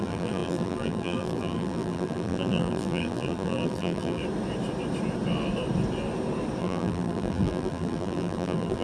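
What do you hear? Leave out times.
Steady road and engine noise heard from inside a vehicle's cab at highway speed, with a muffled voice coming and going over it.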